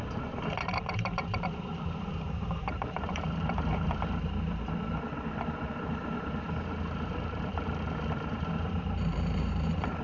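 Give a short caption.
A fishing boat's engine running steadily, a constant low drone, with a few sharp clicks and knocks on deck.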